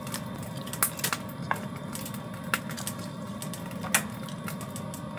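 Chopped vegetables frying in a stainless steel pot on a wood stove, with scattered crackling pops over a steady low noise as a wooden spoon stirs them.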